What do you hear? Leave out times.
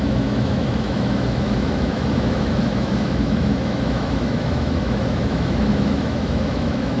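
Steady low drone of a ship's engines and propeller, with the rushing noise of the wake churning behind the stern.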